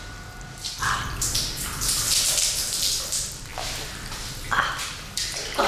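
Water pouring and splashing into a marble hammam basin, in several uneven gushes starting about a second in.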